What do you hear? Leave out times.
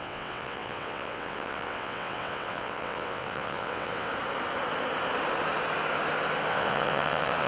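Jet engines of a twin-engine widebody airliner at takeoff thrust during the takeoff roll.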